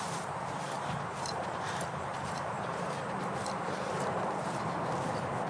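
Footsteps walking through pasture grass: a steady soft rustle with a few light ticks scattered through it.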